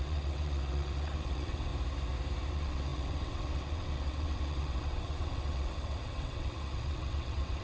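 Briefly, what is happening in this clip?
Cessna 172's piston engine and propeller droning steadily in flight, heard from inside the cockpit.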